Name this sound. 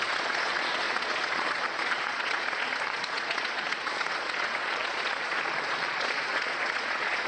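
crowd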